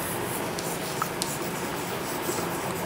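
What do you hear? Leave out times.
Chalk writing on a blackboard: faint scratching with a few light taps.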